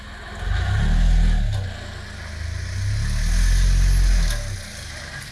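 ATV engine revving up hard twice under load as the quad churns through deep bog mud, each surge rising and then falling back to a low idle, the second one longer.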